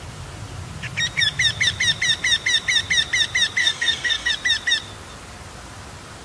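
Eurasian wryneck singing: a run of about nineteen short, identical notes, roughly five a second, starting about a second in and stopping at about five seconds.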